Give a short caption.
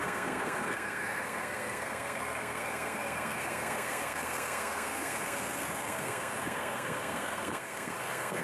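Long-tail boat engine running under way, with a high whine in it that slowly rises in pitch several times. Wind noise on the microphone.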